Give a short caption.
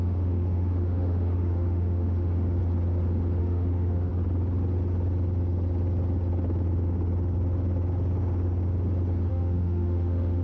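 Robinson R22 helicopter hover-taxiing low over the ground: a steady, loud drone of rotor and engine with a strong low hum, unchanging throughout.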